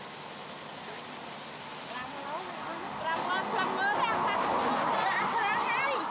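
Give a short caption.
Steady outdoor background noise.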